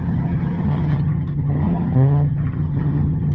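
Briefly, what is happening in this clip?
Demolition derby car's engine, heard from inside its stripped cabin, revving up and dropping back again and again as the car is driven hard around the arena.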